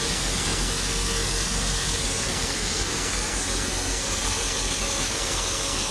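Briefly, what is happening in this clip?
Portable grain augers running with a steady mechanical hum and rattle while shelled corn pours from a truck into the auger hopper.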